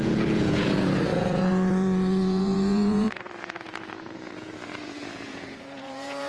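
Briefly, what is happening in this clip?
BMW S 1000 RR superbike's inline-four engine running at high revs on a race track, its pitch rising and falling with throttle and gear changes.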